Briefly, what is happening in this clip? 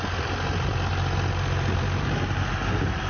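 John Deere 5042 D tractor's three-cylinder diesel engine running steadily under heavy load, pulling a fully loaded soil trolley hard enough to lift the front wheels.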